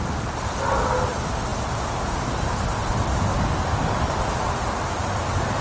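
Insects chirping steadily in a high, fast, even pulse over a low rumble; the chirping drops out briefly a little past the middle. A short pitched call sounds about a second in.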